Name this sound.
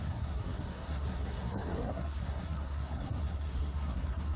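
diesel locomotive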